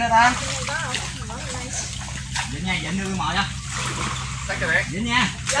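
Men's voices calling out in short bursts over water sloshing and splashing around a man wading waist-deep.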